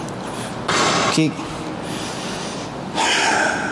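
Steel frame rail of an Eleiko Prestera SVR insert lifting platform kicked into place once, about a second in: a sudden hit with a short rush of noise after it, and a man's one-word call. A hard breath comes near the end.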